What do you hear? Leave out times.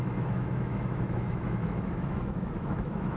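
Car engine and tyre and road noise heard from inside a car at highway speed.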